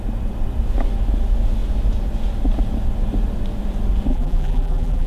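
Steady low hum of a spray booth's ventilation fan, with a few faint clicks.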